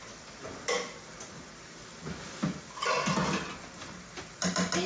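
Canned corn being emptied into a stainless steel stockpot: the tin can clanks against the pot, with a sharp knock about a second in and several quick ringing knocks near the end as the can is tapped on the rim.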